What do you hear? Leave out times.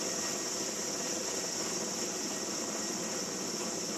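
Erickson S-64 Aircrane heavy-lift helicopter running steadily, its twin turbine engines and rotor making a continuous rush with a strong high hiss.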